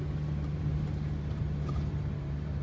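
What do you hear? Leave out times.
Car engine and road noise heard from inside the cabin while driving.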